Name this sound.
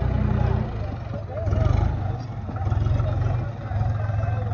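tractor engine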